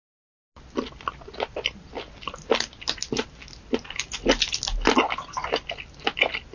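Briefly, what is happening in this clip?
Close-miked wet mouth sounds of raw live webfoot octopus being chewed and sucked: sticky smacks, squelches and sharp clicks, dense and irregular.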